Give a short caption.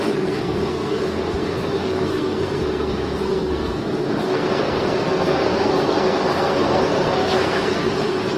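Chunjang (black bean paste) frying in hot lard in a carbon-steel wok, a steady loud sizzle as the paste bubbles through the oil.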